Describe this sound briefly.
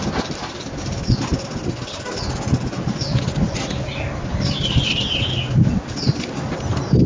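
Small metal phone parts handled and set down on a stainless steel tray: scattered light clicks and taps.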